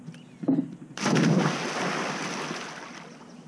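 A sharp knock from the diving board about half a second in, then a loud splash as a person lands in the pool half a second later, the water noise fading over about two seconds.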